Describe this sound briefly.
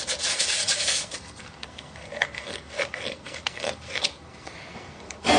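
A white PVC pipe cap being scraped by hand.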